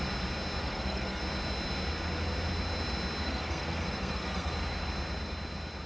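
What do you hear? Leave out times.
C-130 Hercules's four Allison T56 turboprop engines running steadily on the ground, propellers turning.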